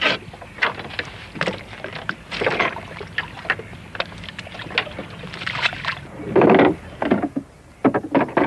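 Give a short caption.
Gear being moved about in a small wooden rowing boat: irregular knocks, thumps and clatter against the hull and seats.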